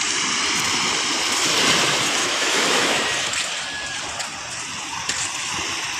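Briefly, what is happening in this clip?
Small waves washing onto a pebbly beach.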